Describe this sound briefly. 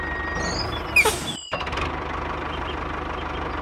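Tractor engine running steadily.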